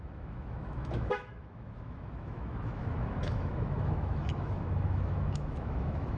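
A car horn gives one short toot about a second in, the lock-confirmation chirp of a car being locked by key fob just after its door shuts. Then footsteps on asphalt tick about once a second over a steady outdoor rumble.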